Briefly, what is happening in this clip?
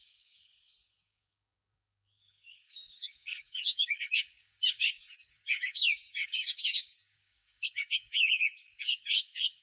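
Eurasian blackcap singing.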